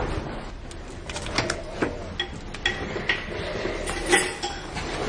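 Keys and a door latch being worked as a flat door is unlocked and opened: scattered light clicks, knocks and metallic jingles, with a louder clack about four and a half seconds in.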